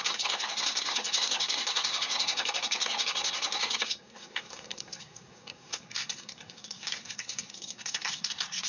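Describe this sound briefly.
Rapid mechanical rattling from a tool fastening a bumper bull bar's mounting bolts, in two spells.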